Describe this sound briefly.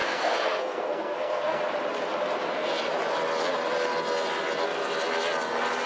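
Racing outboard engines of Formula 2 powerboats at full throttle: a loud, steady whine made of several overlapping pitches that rise and fall slightly as the boats pass.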